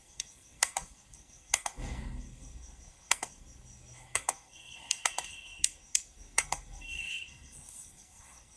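Computer mouse clicking, a dozen or so sharp single and double clicks spread irregularly, while the Paint fill tool is used. A faint, even, high-pitched pulsing runs underneath.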